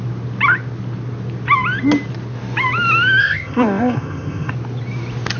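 Newborn Scottish terrier puppies squeaking and whimpering while nursing: several short high-pitched squeaks and a longer rising whine about three seconds in, over a steady low hum.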